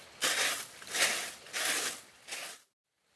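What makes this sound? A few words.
rustling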